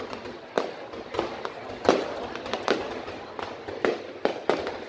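Aerial fireworks exploding in an irregular volley of sharp bangs, about two loud reports a second with smaller crackling pops between them.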